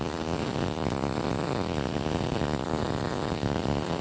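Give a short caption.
MIG/MAG welding arc in short-circuit (dip) transfer, 0.8 mm wire under argon-CO2 at about 19.5 V and 110 A, making a steady rapid crackle while the weaved capping pass is run up a vertical T-joint.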